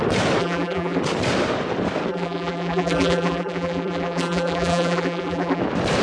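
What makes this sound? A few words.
fireworks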